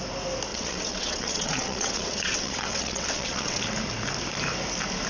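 Whisk beating thick gram-flour batter in a glass bowl: faint wet squelching with scattered light ticks against the bowl, as freshly added water is worked into the batter.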